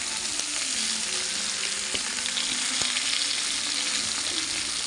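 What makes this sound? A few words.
frying fish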